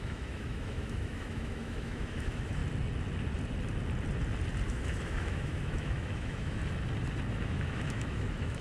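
Wind buffeting a GoPro's microphone over the crunch of mountain bike tyres on a gravel forest track, with small clicks of loose stones; the noise comes in abruptly just after the start and stays loud and steady.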